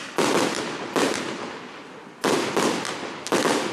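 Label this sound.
fireworks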